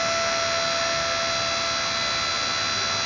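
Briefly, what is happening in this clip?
Portable geotechnical drill rig's motor running at a steady speed: an even, high whine over a hiss.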